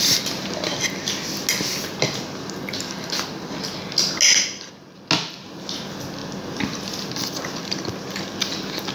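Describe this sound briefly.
A metal fork and spoon clinking and scraping on a ceramic plate of rice and adobo, in sharp, irregular clicks, a few of them loud.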